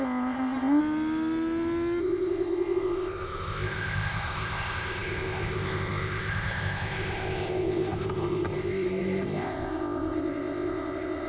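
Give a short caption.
2007 Suzuki GSX-R 750's inline-four engine heard right at its Yoshimura R55 slip-on exhaust while riding.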